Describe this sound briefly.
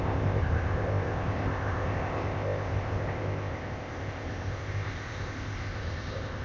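Container freight train rolling across a rail bridge.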